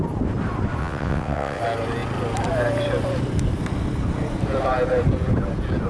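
Wind buffeting the microphone with a heavy rumble, and people's voices talking indistinctly in short stretches during the middle and near the end.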